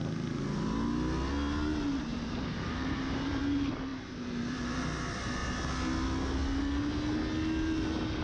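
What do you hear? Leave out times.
Motorcycle engine being ridden, its pitch rising and falling over and over as the throttle is opened and closed, with a few quick drops in revs along the way.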